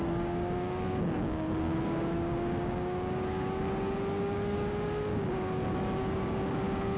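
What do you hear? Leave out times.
Honda CBR1000RR inline-four engine at full throttle.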